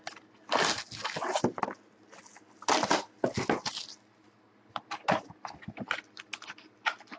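Plastic shrink-wrap being torn and crinkled off a 2014-15 Panini Preferred trading card box, in two rustling stretches, then a run of short clicks and taps as the cardboard box is opened and a pack lifted out.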